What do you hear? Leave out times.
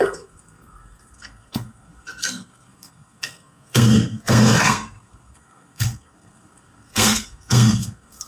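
Meat cleaver chopping raw chicken on a wooden chopping block.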